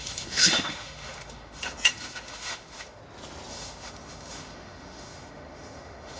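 A loud metallic clink with a brief ringing about half a second in, and a sharp tap about a second and a half later, over a low steady hum.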